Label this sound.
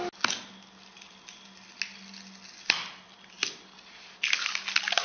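chisel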